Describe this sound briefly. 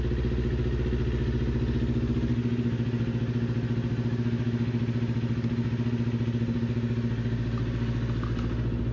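2019 Kawasaki Ninja 400 parallel-twin engine idling steadily through an aftermarket full exhaust system: Akrapovic slip-on and Performa headers.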